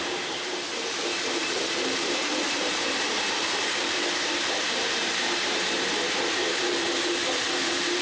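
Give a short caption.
O-gauge model trains running on three-rail track: a steady rolling rumble and whir of wheels and locomotive motors.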